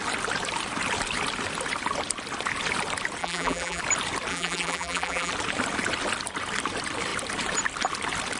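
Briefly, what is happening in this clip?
Pond water trickling and pouring steadily, an unbroken splashing flow.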